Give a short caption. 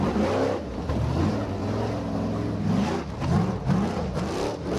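Rock bouncer buggy engine revving hard in repeated rising and falling bursts as the buggy climbs a rocky hill, with voices of spectators.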